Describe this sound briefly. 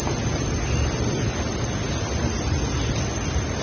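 Insects shrilling in a steady, high-pitched drone that does not break or change.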